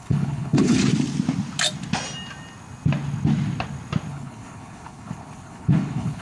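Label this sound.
rifle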